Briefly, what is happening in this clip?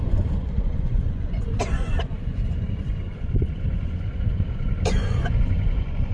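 Low rumble of wind buffeting the microphone.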